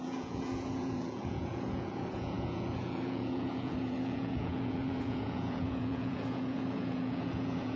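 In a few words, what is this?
motor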